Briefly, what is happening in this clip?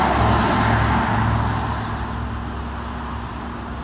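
A road vehicle passing by.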